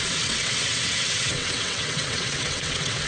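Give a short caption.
Meat and onions sizzling in a stainless steel pot, a steady hiss, with a few small knocks as potato chunks are cut off with a knife and dropped in.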